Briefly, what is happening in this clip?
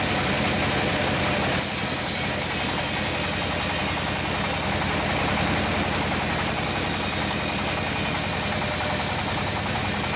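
Sawmill bandsaw running loudly and steadily as its blade saws through a teak log, a continuous mechanical drone with a steady hum.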